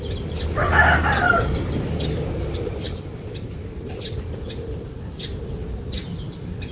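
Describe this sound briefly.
Bird calls in the background.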